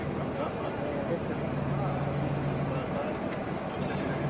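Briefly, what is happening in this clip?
A motorboat engine running steadily, with a low hum under water and wind noise.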